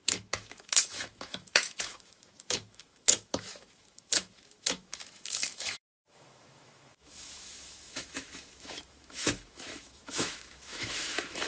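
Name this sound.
slime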